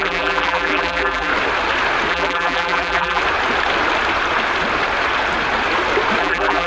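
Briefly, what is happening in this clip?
Short descending bird calls.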